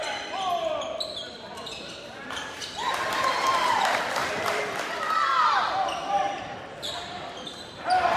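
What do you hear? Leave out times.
Live sound of a basketball game in a large gym: the ball bouncing on the hardwood floor, sneakers squeaking in short pitched chirps, and the voices of players and spectators echoing in the hall. The crowd noise swells several times.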